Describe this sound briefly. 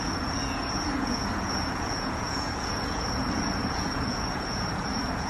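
Insects trilling on one steady high note, with scattered short chirps a little lower and a low background rumble.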